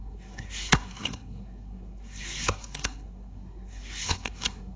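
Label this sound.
trading cards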